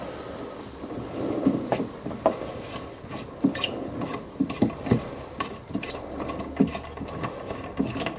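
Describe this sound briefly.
Light, irregular metallic clicks and taps as a Mamod toy steam roller is handled and the small safety valve on top of its boiler is unscrewed.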